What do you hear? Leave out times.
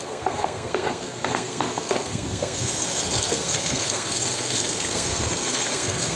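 Garlic, onion, tomato and ginger sizzling in hot oil in a stainless steel pan, with a wooden spatula stirring and scraping, knocking against the pan in many short clicks.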